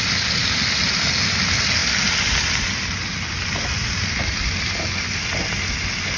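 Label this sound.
frying fish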